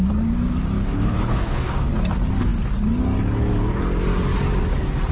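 Demolition derby vehicle's engine running hard, its pitch repeatedly climbing and dropping as it accelerates and lets off, with a few short knocks along the way.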